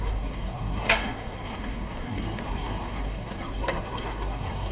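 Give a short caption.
Chicken and potato curry simmering in a pot, a soft steady bubbling over a low hum.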